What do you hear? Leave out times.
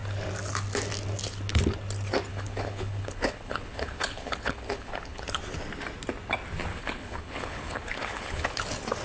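Crunching bites and chewing of a crispy breaded fried chicken wing, a quick run of sharp crackling crunches.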